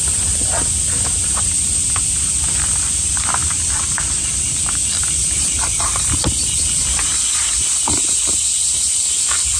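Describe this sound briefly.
Steady high-pitched chirring of insects.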